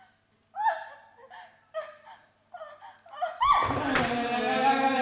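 A performer's short, high vocal gasps and cries, several at irregular intervals. About three and a half seconds in, a loud, sustained sound of many held tones sets in abruptly.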